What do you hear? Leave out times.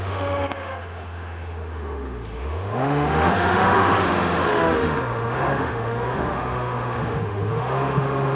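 Ski-Doo snowmobile engine revving up and down over and over as the sled is ridden through deep snow.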